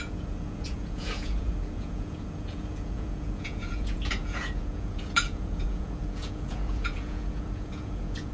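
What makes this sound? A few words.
cutlery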